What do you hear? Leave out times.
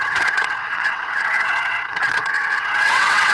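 Thunder Tiger 1/8-scale RC buggy's motor whining at high revs, its pitch wavering as the throttle changes, with tyres skidding over loose sandy dirt.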